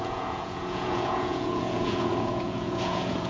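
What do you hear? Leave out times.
Footsteps crunching and rustling through dry grass, brush and thin snow, growing louder as the walker comes close.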